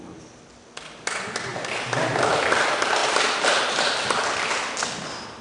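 A small crowd applauding. The clapping starts about a second in, builds quickly and fades out near the end.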